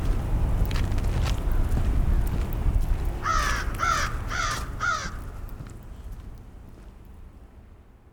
Montreal: Concordia University, Loyola (crows) - Concordia University, Loyola (crows)
equipment used: Microtrack II
Squawk!
QC, Canada